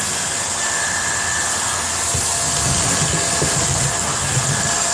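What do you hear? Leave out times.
Hoover Air Steerable upright vacuum cleaner running steadily, its motor giving a high hissing whine as it sucks up debris.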